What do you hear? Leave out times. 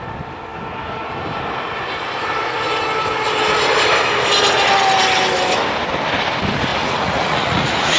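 InterCity 125 high-speed train (Class 43 power cars) passing at speed.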